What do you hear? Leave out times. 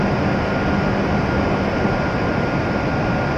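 A W7-series Shinkansen train standing at the platform, its onboard equipment running with a steady hum under the noise of the enclosed station.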